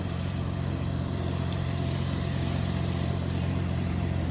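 Small compact tractor's engine running steadily while mowing grass with a rear-mounted finish mower.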